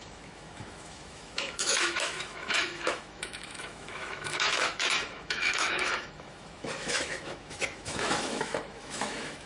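Pieces of a gel nail polish kit being handled and unpacked: an irregular run of clicks, clinks and rustling, starting about one and a half seconds in.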